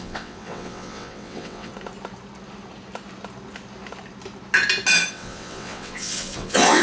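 A metal spoon clinks twice against the frying pan about five seconds in. Near the end comes a loud scraping rattle as the pan of salt cod in oil is moved and shaken on the glass induction hob.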